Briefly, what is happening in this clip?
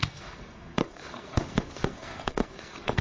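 Professional fireworks display: aerial shells bursting with sharp bangs.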